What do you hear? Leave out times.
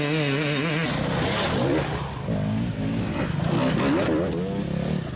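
Enduro dirt bike engines revving hard on a rough trail, the pitch rising and falling with each twist of the throttle.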